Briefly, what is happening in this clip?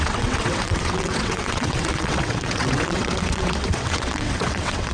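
Heavy rain falling and splashing on hard surfaces, a steady hiss full of small drop clicks.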